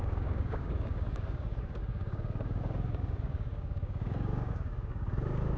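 A scooter's small engine running steadily while it is ridden, heard close up from the rider's seat, with a low, fast, even pulsing.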